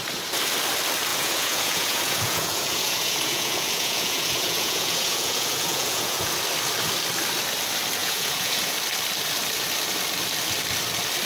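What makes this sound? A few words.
waterfall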